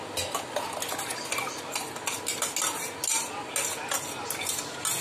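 A metal spoon clinking and scraping against a steel grinder jar as ground mint and green-chilli paste is scraped out into a pot of water: a run of irregular sharp clinks, a few a second, the loudest a little past three seconds in.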